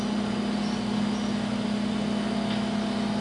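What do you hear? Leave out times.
A steady low hum with a light hiss behind it, unchanging throughout, with no distinct event standing out.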